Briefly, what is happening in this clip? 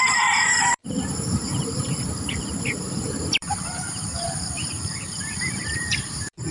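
Countryside ambience.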